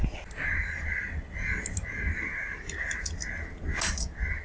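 A bird calling in the background, a run of short calls with one longer stretch, over a low hum. A single sharp click about three and a half seconds in.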